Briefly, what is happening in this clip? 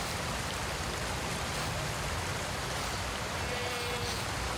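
Steady rushing outdoor ambience with a low rumble.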